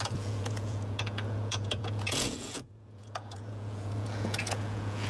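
Scattered clicks and metal taps of hand tools working loose the steering column fasteners, with one louder clatter a little under two and a half seconds in, over a steady low hum.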